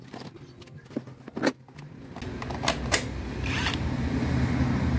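A few light clicks and knocks, then a motor vehicle engine running steadily as a low hum that grows louder from about two seconds in.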